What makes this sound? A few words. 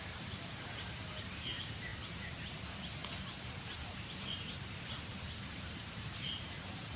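rooster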